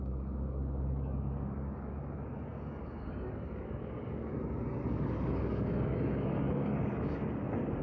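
Diesel coach engine idling steadily, with heavy trucks passing on the highway; the passing traffic swells to its loudest about five and a half to six and a half seconds in.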